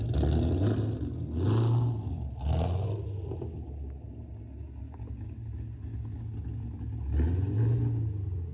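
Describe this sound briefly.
Sixth-generation Chevrolet Camaro engine under throttle as the car drives off. Its note swells.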